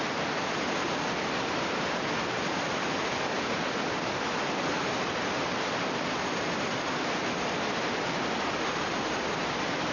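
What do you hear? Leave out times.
Steady, even rushing of running water.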